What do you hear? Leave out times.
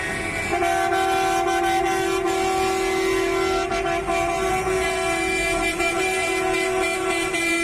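Horns of passing coaches held in long, steady blasts that overlap and change as different coaches go by, sounded as a protest.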